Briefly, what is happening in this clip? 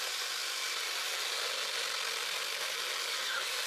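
Alloyman 6-inch 20-volt cordless mini chainsaw running steadily while it cuts through a dead branch.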